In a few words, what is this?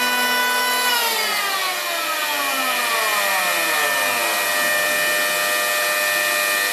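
electric planer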